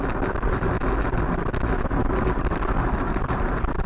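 Steady road and engine noise of a moving car, recorded by its dashcam from inside the cabin.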